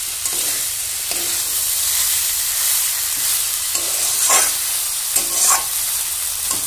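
Bottle gourd greens and vegetables sizzling in a metal pan while a metal spatula stirs them, with a steady high sizzle and several sharper scrapes of the spatula against the pan, the strongest about four and a half seconds in.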